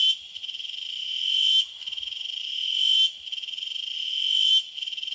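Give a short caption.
Cicadas calling: a high, ringing buzz that swells and cuts off sharply, over and over.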